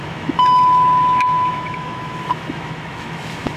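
A single steady radio tone, about two seconds long, sounding on a fire dispatch channel between transmissions over radio hiss and a low hum. A couple of faint clicks follow.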